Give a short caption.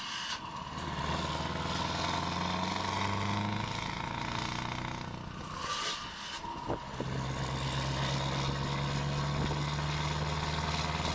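Scania R580's V8 diesel engine, heard from the cab, pulling the truck along the road.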